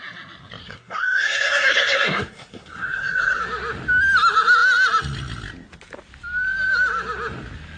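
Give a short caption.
Horses whinnying and neighing.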